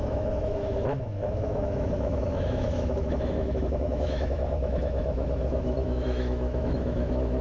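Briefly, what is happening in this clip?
Kawasaki Z900RS inline-four engine heard from the rider's seat while riding in traffic.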